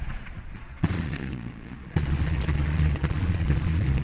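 Aerial fireworks shells bursting: a sharp bang about a second in, then from about two seconds in a dense, loud run of booms with crackle.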